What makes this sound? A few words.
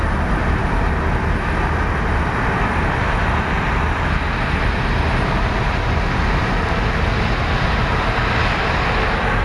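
combine harvester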